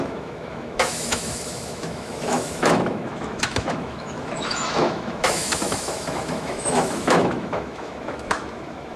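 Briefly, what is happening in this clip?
Refuse truck's rear bin-lift being worked by hand: repeated metal clanks and knocks, with several short bursts of hiss.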